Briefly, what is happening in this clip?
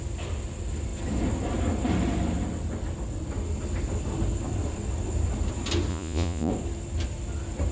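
A QubicaAMF Edge string pinspotter resetting the pins after a strike, over a continuous low rumble of lane machinery.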